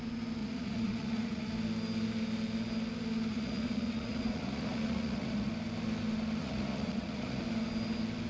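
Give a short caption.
Small multirotor drone's electric motors and propellers whirring steadily, heard up close from its onboard camera.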